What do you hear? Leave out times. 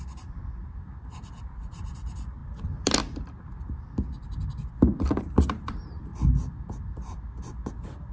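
Pencil scratching on paper in short, intermittent sketching strokes, with a few sharp clicks in between.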